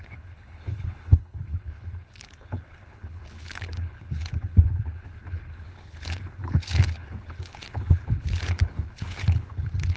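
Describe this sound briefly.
Wind buffeting a kayak-mounted microphone with a steady low rumble.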